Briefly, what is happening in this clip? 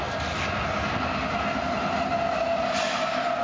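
A double-stack freight train rolls past with steady wheel and rail noise.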